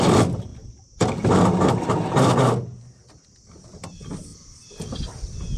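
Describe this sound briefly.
Outdoor ambience on a small boat.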